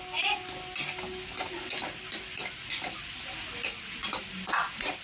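A metal spatula scrapes and taps against a kadai in irregular strokes, stirring and mashing a soft spiced potato filling, with a light frying sizzle underneath.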